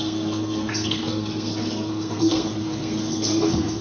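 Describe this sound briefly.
Food frying in oil on a stove: a steady sizzle with scattered small crackles over a steady low hum.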